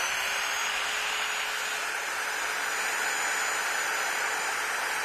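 Bosch GSB 550 impact drill boring a wood bit into an old wooden plank: the motor's whine rises as it spins up at the start, then holds steady at full speed under load.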